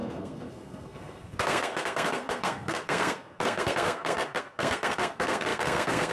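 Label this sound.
firecrackers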